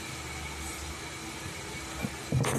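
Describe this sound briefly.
Scattered knocks and clinks.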